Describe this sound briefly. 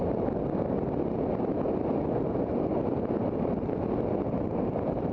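Off-road trail motorcycle engine running steadily as the bike rides along.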